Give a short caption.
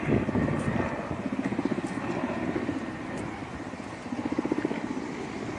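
Helicopter rotor chop in flight, a steady rapid pulsing that grows gradually fainter as the helicopter flies away.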